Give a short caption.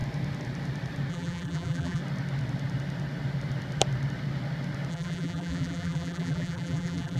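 Steady low hum with a few short, sharp clicks scattered through it.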